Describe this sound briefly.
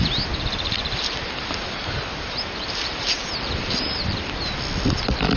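Steady outdoor hiss on the microphone.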